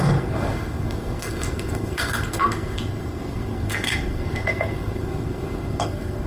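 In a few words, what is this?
kitchen utensils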